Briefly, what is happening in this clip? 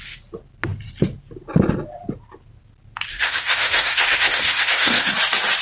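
Plastic brush scrubbing a wet, soapy mountain-bike rear sprocket cassette in rapid back-and-forth strokes, cleaning off grime and rust.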